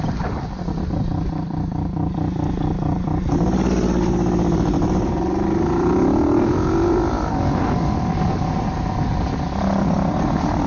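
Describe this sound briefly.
90cc dirt bike engine running under way on gravel, heard from on board: the revs climb and fall again and again as the rider opens and closes the throttle.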